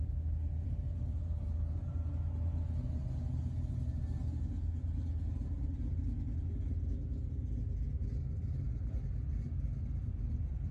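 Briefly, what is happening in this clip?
Car engine running steadily with a low, even rumble, heard from inside the car.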